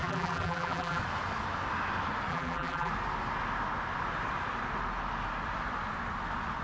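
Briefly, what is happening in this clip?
Steady traffic noise from the highway bridge alongside.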